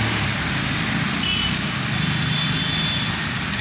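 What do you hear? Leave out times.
Heavily loaded goods truck running slowly with a low engine rumble.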